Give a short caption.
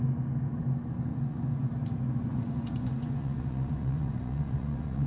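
Steady low hum of a Traeger pellet grill running, its draft fan and pellet feed going.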